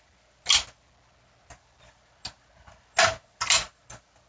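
A few sharp clicks of a small flathead screwdriver and plastic connector clips against the monitor's metal chassis as the backlight lamp cables are unplugged: one under a second in, then two close together about three seconds in and a faint one after.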